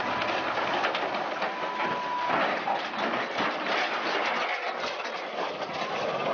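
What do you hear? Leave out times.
Tracked armoured vehicle's engine running and its steel tracks clattering and grinding on a lowboy trailer's deck, with scraping and crunching as it slides off the side.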